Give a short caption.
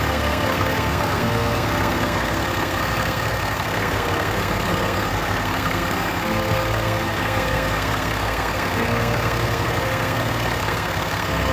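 A Ram's 6.7L Cummins inline-six turbo-diesel idling steadily with the hood open.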